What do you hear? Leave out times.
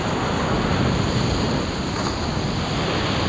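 Ocean surf washing onto the beach, a steady rushing mixed with wind buffeting the microphone.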